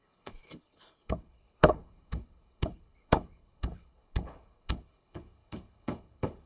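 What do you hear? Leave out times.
Heavy meat cleaver chopping raw red meat on a wooden log chopping block, mincing it by hand.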